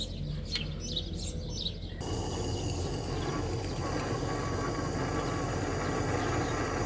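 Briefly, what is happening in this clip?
Small birds chirping over a quiet background.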